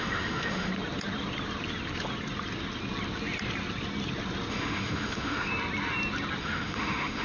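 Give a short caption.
Birds calling around a shallow swamp: a steady chatter of many birds with honking calls mixed in, and a few sharp clicks.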